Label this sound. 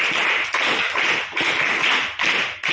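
clapping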